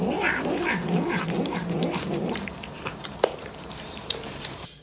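A cat giving low, wavering yowls during a wrestling tussle with another cat, repeated over the first couple of seconds, with scattered clicks and one sharp click about three and a half seconds in; the sound breaks off abruptly near the end.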